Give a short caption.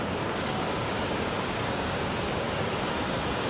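Cumberland Falls, a broad waterfall about 125 feet wide, pouring into its plunge pool: a loud, steady rush of falling water.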